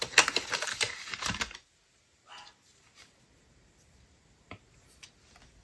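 Paper banknotes being slid and tapped into a clear plastic binder sleeve, rustling and clicking densely for about two seconds, then stopping suddenly. Afterwards near quiet, with a couple of faint light taps of a stylus on a tablet screen near the end.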